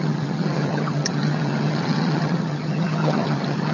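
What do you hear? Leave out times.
Shallow water sloshing and swirling around the legs of a person wading, over a steady low hum.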